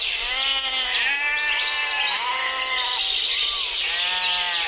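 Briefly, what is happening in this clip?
Several sheep bleating over and over, deep and high calls overlapping, with a busy high chirping above them.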